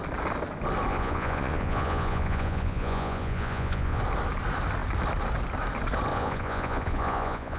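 Mountain bike riding a trail, heard from a camera carried on the bike or rider: steady wind rumble on the microphone over continuous tyre and trail noise.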